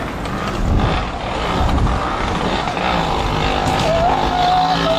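Street traffic noise with a motor vehicle's engine running close by, its steady hum setting in about three seconds in, and a short wavering squeal a little later.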